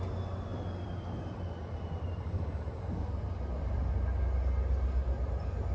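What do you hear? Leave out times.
Passenger train of coaches rolling past close by behind a diesel locomotive.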